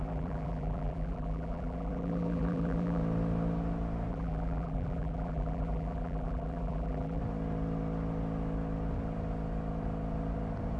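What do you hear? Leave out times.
Motorcycle engine and exhaust heard from the riding position at a steady road speed, with a dense low rumble underneath.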